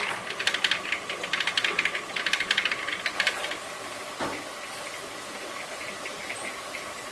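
Noodle-cutting machine running: a fast clatter of clicks for about four seconds, then a steadier, quieter running noise with a thin steady whine.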